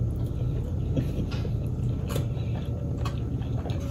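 A person biting into and chewing a birria taco, shredded beef and cheese in a fried tortilla, with a few faint mouth clicks. A steady low hum runs underneath.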